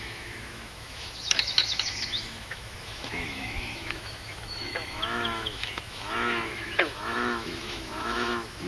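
Bullfrog calling from the pond: a run of about five low, arching croaks roughly a second apart, starting about halfway through.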